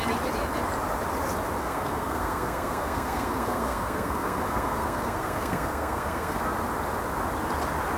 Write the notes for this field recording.
The Drive Moor Crescent Moor Road South Rectory Road, The stillness of winter allotments, cold, wet, shades of brown, Passer-by chatter